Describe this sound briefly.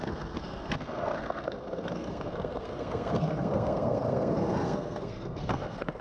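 Skateboard wheels rolling over stone paving tiles, a steady gritty rumble, with a few sharp clacks of the board hitting the ground.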